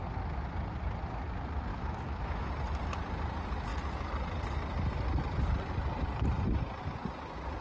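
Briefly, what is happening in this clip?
Wind rumbling on the microphone.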